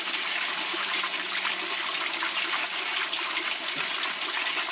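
Water running and splashing steadily inside an aerobic septic treatment station, the aerated water circulating and pouring into the pump chamber as its float rises. A faint low hum runs underneath.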